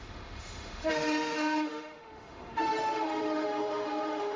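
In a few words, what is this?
train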